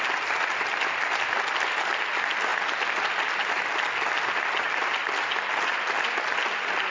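Members of parliament applauding: many hands clapping at a steady level.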